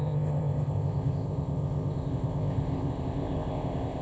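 Jet engines of a Boeing 777-200ER on final approach, a steady low drone as the airliner comes in with its landing gear down. The aircraft is powered by Pratt & Whitney PW4000-series turbofans.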